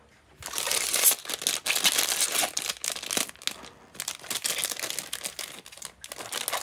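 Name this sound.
foil bag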